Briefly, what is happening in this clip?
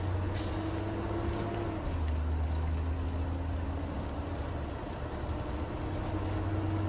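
Cummins ISB 6.7 diesel engine of a bus running under way, heard from the driver's seat, its note stepping up and down between a lower and a higher pitch several times.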